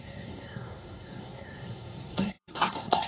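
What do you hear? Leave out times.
Ragi poori deep-frying in hot oil in an aluminium kadai.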